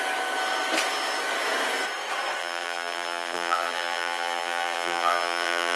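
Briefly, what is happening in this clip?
Cordless stick vacuum cleaner running steadily, with a high motor whine over its suction noise, as it is pushed over the wood floor and rug.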